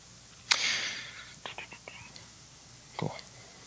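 A breath-like hiss into the microphone a little under a second in, then a few faint clicks and a short soft knock near the end, over the quiet tone of a large room.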